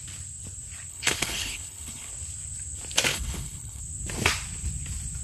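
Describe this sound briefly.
Footsteps crunching through dry leaf litter and twigs, with a long dead pole dragged and handled over the ground: about half a dozen sharp crunches over low rustling. Insects drone steadily and high in the background.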